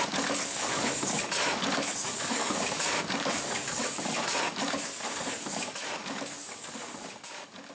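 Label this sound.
crimping machine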